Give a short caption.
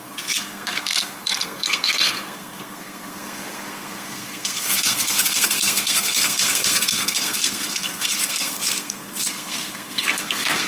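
Clicks, knocks and clatter of metal tools and parts being handled at a lathe while a tap is set up in the tailstock.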